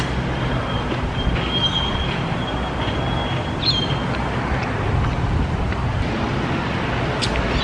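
Steady low rumble of distant road traffic with a constant hum underneath. A faint thin high tone runs through the first half and ends in a short upward flick about three and a half seconds in.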